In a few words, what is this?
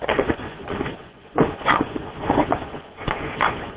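clicks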